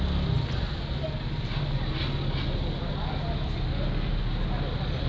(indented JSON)
{
  "title": "Yongle Rd., Tongluo Township - Small town market",
  "date": "2017-02-16 10:04:00",
  "description": "Market selling sound, Small town market, Traffic sound",
  "latitude": "24.49",
  "longitude": "120.79",
  "altitude": "154",
  "timezone": "Asia/Taipei"
}